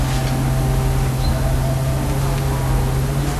stere-atmo-schoeps-m-s-village
outdoors village Bulgaria